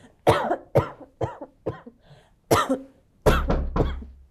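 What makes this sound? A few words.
cough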